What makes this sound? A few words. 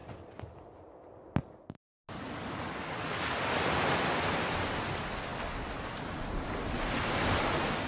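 ocean waves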